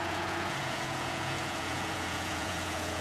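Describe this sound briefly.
Diesel engine of a Komatsu D31P small bulldozer running steadily, its pitch wavering slightly.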